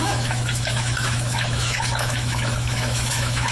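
An American bully eating raw meat from a stainless steel bowl: faint wet chewing and smacking with scattered short clicks, over a steady low hum.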